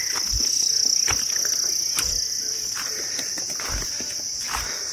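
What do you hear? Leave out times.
A steady, high-pitched drone of insects in tropical forest.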